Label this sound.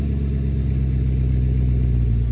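car exhaust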